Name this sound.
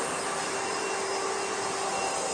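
vacuum cleaner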